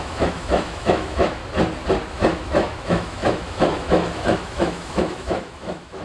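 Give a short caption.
Steam tank locomotive C11 207 working towards the listener.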